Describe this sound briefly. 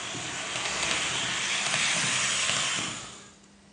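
Roco H0 model of an SBB Re 460 electric locomotive with a Zimo sound decoder, running along the track. A whirring hiss with a few faint steady tones grows steadily louder as the model approaches.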